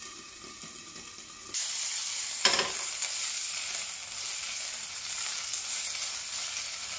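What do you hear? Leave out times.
Asparagus and carrot slices sizzling in a frying pan of oil and a little water, a steady hiss.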